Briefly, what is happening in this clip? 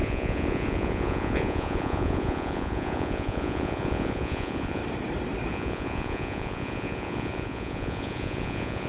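Alstom Citadis 302 tram approaching along its track.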